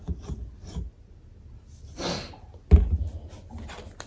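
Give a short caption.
Plastic bottles being handled on a counter: crinkling of a plastic water bottle, a cap being twisted and set down, with scattered clicks and a few sharp knocks.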